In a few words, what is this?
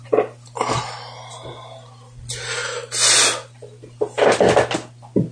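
sprayer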